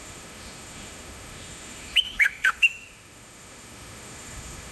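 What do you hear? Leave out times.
Caged call bird of the kind Thai keepers call nok dok taeng, giving short bursts of three to four quick, loud whistled notes that fall in pitch.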